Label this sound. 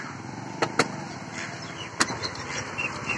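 vehicle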